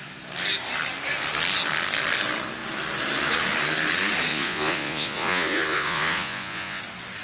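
Engines of 250cc motocross bikes racing on a dirt track, their pitch rising and falling as the riders open and close the throttle.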